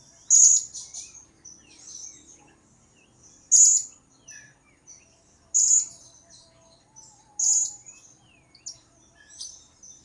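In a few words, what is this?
parrot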